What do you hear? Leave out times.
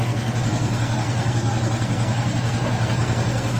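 Air conditioner running with a steady low hum and an even rushing noise; noisy, like an airplane.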